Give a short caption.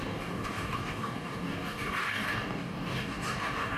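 Knife cutting crispy bacon on a cutting board: irregular scraping strokes of the blade against the board.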